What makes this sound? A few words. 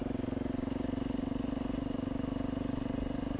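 dirt bike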